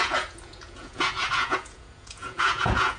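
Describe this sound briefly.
Kitchen knife cutting raw chicken breast into cubes on a plastic cutting board.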